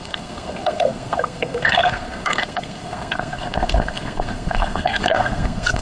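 Irregular clicks and knocks heard underwater as a speared fish is handled on the spear shaft and line, the loudest knock near the end.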